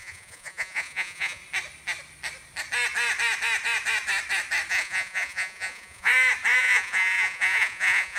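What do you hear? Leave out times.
RNT Daisy Cutter duck call blown in a long run of quacking: strings of short quacks at different speeds, some slow and spaced, some fast and packed close, with short pauses between strings.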